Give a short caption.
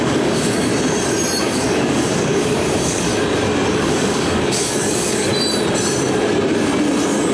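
CSX mixed freight train cars (covered hoppers, gondolas and autoracks) rolling steadily past, wheels clattering over the rail joints.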